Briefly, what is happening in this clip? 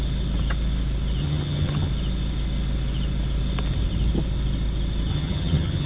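Car engine running with a steady low hum.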